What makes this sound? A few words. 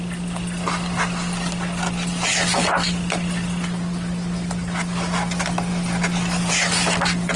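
book pages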